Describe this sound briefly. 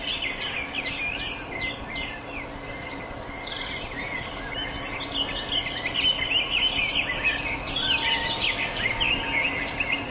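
Chorus of many birds chirping and twittering at once, with short, very high calls coming again and again over it.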